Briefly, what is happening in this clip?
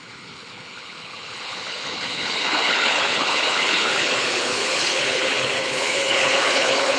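Seibu 2000 series electric multiple unit approaching and passing close by, its wheels and motors running on the rails.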